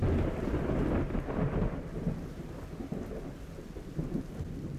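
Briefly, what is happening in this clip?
Thunder.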